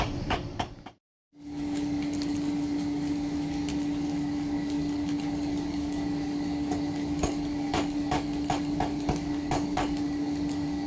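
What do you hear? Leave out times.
Hand hammer striking hot steel on an anvil in quick runs of blows, over a steady low hum.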